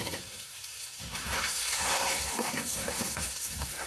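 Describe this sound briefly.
Hot oil sizzling in a frying pan of fried chestnuts, with scattered light clicks and knocks as the chestnuts are scooped out with a slotted spoon.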